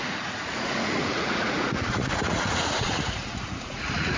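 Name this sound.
ocean waves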